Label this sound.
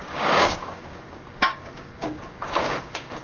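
fuel injector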